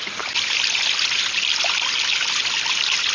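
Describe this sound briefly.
Shallow stream running in a thin sheet over flat bedrock ledges and trickling down small rock steps.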